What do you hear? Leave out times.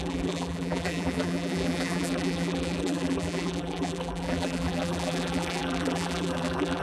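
Diesel train of X 2100 railcar and trailer coaches approaching and passing close by, its wheels clicking over the rail joints.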